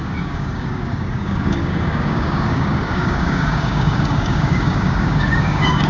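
Steady low rumble of a large engine running, getting gradually louder.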